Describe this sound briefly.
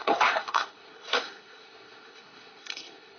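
Plastic and card packaging of an iPod nano being handled: irregular clicks, taps and crinkles from the clear plastic box, the paper inserts and the earphones' plastic case, with quiet gaps between.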